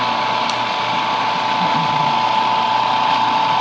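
Cuisinart food processor motor running steadily, blending a thick chicken, egg and Parmesan mixture into a paste: an even whirring hum with a steady high whine.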